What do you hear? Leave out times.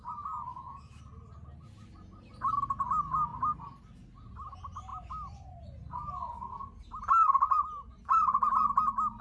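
Zebra doves (perkutut) cooing in repeated bursts of quick, staccato notes.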